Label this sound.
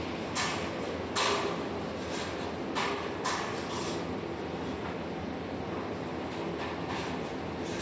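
core drill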